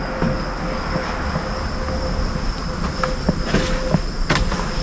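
Insects trilling steadily at one high, even pitch, with a few footsteps knocking on a wooden boardwalk in the second half.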